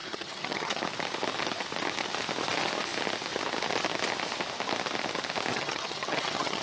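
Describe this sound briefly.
Heavy rain falling on a tarp and the forest floor: a steady hiss full of sharp single drop ticks.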